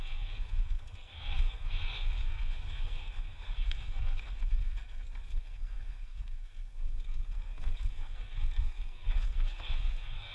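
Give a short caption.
Wind buffeting a helmet-camera microphone during a fast mountain-bike descent of a rocky dirt trail, with short rattles and knocks from the bike over the rough ground. A high buzz swells and fades several times.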